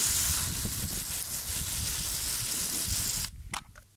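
Water jet from a hose spraying onto an aluminium bike stem, rinsing off the caustic drain-cleaner foam; a steady loud hiss that cuts off about three and a half seconds in.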